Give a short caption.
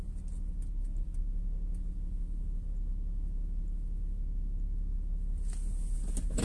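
Car engine running with a steady low rumble.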